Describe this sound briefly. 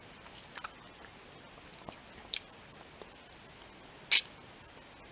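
Close-miked mouth sounds of lips and tongue sucking on a chocolate umbrella lollipop: a handful of short, separate smacks and clicks.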